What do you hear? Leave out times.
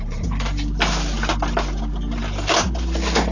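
A small blade slitting and scraping the packing tape along the top of a cardboard box, heard as a run of short, sharp scratches and clicks as the cardboard is handled.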